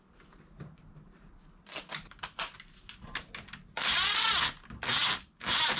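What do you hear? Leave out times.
Hand work on a Toyota differential carrier on a steel workbench. There are three short hissing bursts.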